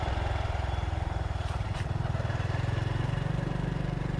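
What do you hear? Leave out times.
Motorcycle engine running steadily at low speed while riding, a continuous low rumble.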